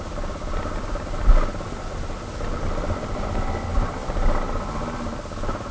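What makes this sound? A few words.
motorcycle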